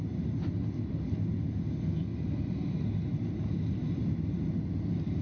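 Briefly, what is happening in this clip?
Steady low roar of a Ryanair Boeing 737 heard from inside the passenger cabin: engine and airflow noise as the jet descends on final approach to land.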